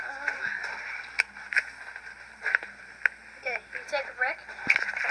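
Indistinct voices in snatches, with several sharp clicks and rubbing noises from a handheld camera being moved about.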